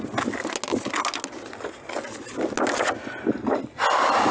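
Footsteps on gravel and dry grass, with irregular clicks and knocks from a handheld phone, a sharper knock about two and a half seconds in and a short rush of noise near the end.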